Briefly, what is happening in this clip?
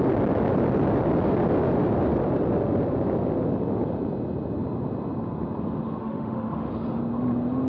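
Tuned Nissan GT-R's twin-turbo V6 at full throttle on track, its pitch climbing and dropping back again and again as it shifts up through the gears, under heavy wind and tyre roar from a camera mounted low outside the car.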